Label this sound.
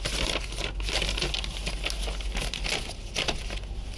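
paper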